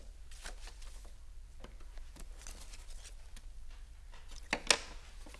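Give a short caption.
Room tone: a steady low hum with scattered faint clicks and rustles.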